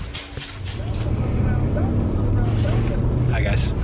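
Steady low rumble of a car under way, heard from inside the cabin, starting about half a second in, with faint voices and a brief spoken word near the end.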